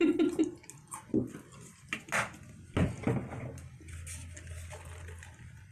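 Plastic ketchup squeeze bottle sputtering in a few short squirts. Then come two sharp clicks and a knock about three seconds in.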